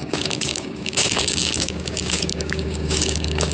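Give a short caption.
Footsteps crunching and rustling on dry leaves, twigs and grass along a dirt trail, with dry grass stalks brushing past.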